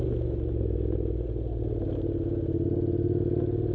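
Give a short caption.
Honda NC700's parallel-twin engine running at low, fairly steady revs as the motorcycle rides over a rough, rocky dirt track, with rattles and knocks from the bike over the stones.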